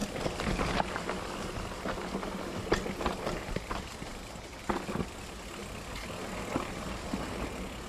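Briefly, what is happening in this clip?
Mountain bike riding down a dry dirt trail: a steady low rumble of the tyres rolling, with frequent clicks and knocks as the bike rattles over bumps.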